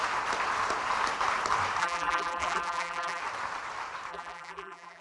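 A large audience applauding: many hands clapping in a dense, steady patter that fades away over the last second or so.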